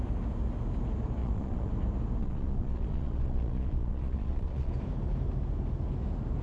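Steady low rumble of wind buffeting the microphone, mixed with motion noise, while moving fast along a dirt forest trail.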